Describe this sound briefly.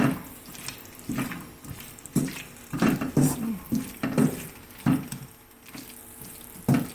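Wooden spatula stirring and tossing cooked penne pasta with chicken in a wok.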